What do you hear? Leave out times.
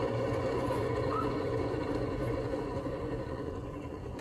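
Goldstar window air conditioner's fan motor and blower spinning down after being switched off from high.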